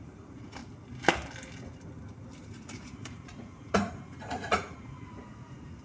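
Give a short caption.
A metal ladle clinking and knocking against an aluminium cooking pot of broth, a dozen or so scattered strikes in small clusters, some ringing briefly.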